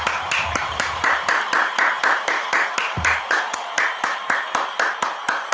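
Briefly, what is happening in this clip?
Applause.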